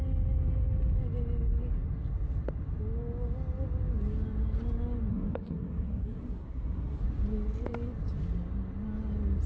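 Car cabin noise while driving: a steady low rumble, with a faint tone that shifts in pitch now and then and a few sharp clicks.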